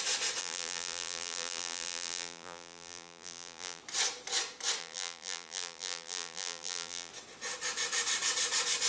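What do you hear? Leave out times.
Sanding block rubbed back and forth along a thin balsa vertical tail to fair it in.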